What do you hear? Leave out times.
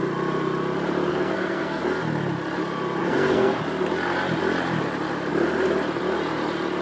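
Honda Pop 110i's small single-cylinder four-stroke engine revving up and down as the bike is ridden over a dirt track, the pitch rising and falling with the throttle.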